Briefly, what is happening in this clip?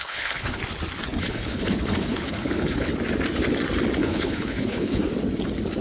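Riding noise from a bicycle: wind buffeting the microphone and tyres rumbling over a rough path.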